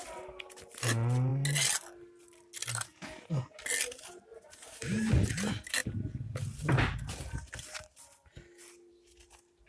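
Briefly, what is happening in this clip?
Spoon scraping and digging through crumbly soil and dry leaves, a series of short, faint crunching scrapes.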